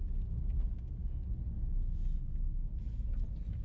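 Steady low rumble of a vehicle on the move, heard from on board.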